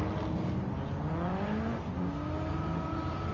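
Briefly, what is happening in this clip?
Several drift cars sliding together in a tandem: overlapping engine notes repeatedly rising and falling as the throttles are worked, over tires screeching on the asphalt.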